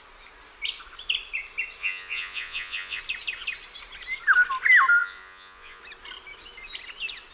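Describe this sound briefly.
Wild birds singing: bursts of rapid, repeated trills with a few loud, sharp down-slurred calls in between.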